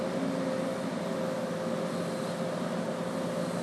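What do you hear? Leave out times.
Diesel engine of heavy construction machinery, led by a crawler excavator, running steadily.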